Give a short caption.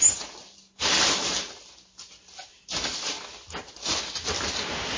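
Hands rummaging through loose polystyrene packing peanuts in a cardboard box, the foam pieces rustling against each other.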